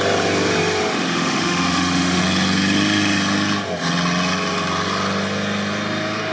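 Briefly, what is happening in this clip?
Toyota Land Cruiser 70's engine labouring under load as the 4x4 pushes through deep sand, held at fairly steady revs.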